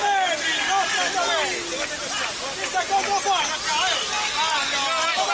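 Several voices calling and talking across an open football pitch, overlapping, heard at a distance from the field microphone.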